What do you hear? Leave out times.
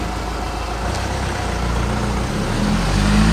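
Low, steady traffic rumble.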